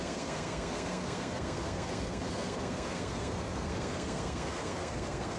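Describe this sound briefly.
Dairy barn's shower-and-ventilation cooling system running: a steady, loud rushing with a low hum underneath.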